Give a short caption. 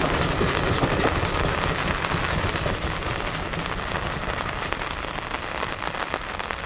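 Steam-hauled train running past with heavy wind and rain noise over it, the train sound easing as it draws away.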